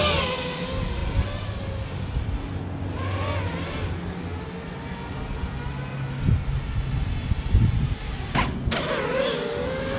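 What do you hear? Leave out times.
FPV racing quadcopter's brushless motors whining, the pitch sliding up and down with the throttle as it flies around and past several times.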